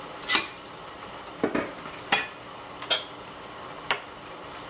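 Stainless steel pot lid clinking against the pot rim about six times at uneven intervals, over a faint steady background, as a pot of broccoli cooks on medium-high heat.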